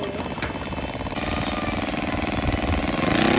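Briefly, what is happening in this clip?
Engine of a large-scale radio-control F4B biplane model running at low throttle through its landing rollout and taxi.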